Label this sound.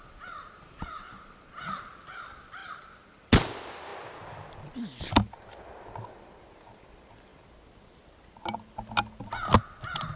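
rifle shot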